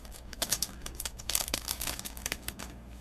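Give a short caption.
Trading card box and pack wrapping being torn open and crumpled, in two bouts.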